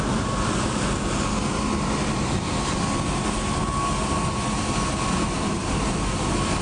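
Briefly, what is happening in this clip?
Loud, steady drone of a passenger ferry's engines under way, with a constant high whine running through it.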